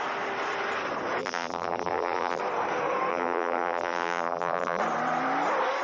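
Drift car engines revving up and down under a steady noisy rush of tyres sliding on tarmac, heard from a camera mounted on the outside of a drifting car.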